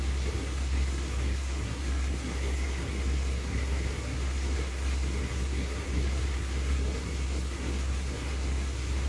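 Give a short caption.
Distant tiltrotor aircraft.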